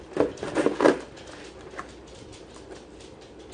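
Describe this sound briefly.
Scissors and hands working at a taped cardboard shipping box: scattered scrapes, snips and crinkling.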